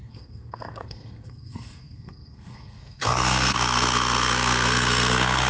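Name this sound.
tire inflator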